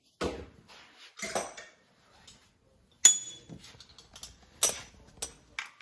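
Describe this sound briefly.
Metal hand tools and engine accessory-drive parts clinking and clanking in a series of sharp knocks.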